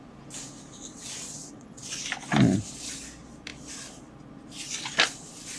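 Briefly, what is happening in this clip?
Pages of an old book being turned by hand, the paper rustling and flapping in several separate turns.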